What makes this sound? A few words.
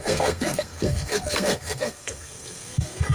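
wooden bowl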